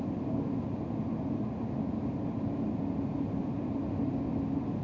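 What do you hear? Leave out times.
High-speed train running at speed, heard from inside the carriage as a steady, low, even rumble.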